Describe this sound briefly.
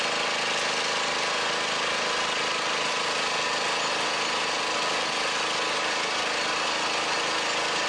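Engine of a Kubota four-row riding rice transplanter running steadily as the machine drives and plants through a flooded paddy.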